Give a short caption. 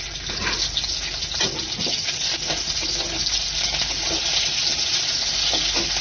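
Hot oil sizzling in an iron kadhai, with a steel spatula scraping and clicking against the pan as it stirs.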